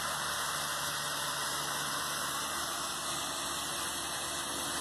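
Mahindra 4025 tractor's diesel engine running steadily under load while pulling a disc harrow.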